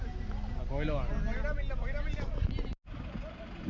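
Steady low rumble of a moving bus, heard from on board, with voices over it; the sound cuts off abruptly about three seconds in and continues quieter.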